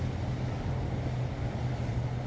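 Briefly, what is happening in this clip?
Motorcycle engine running steadily at cruising speed, heard from on board the bike, with road and wind noise, ringing back from the walls of a rock tunnel.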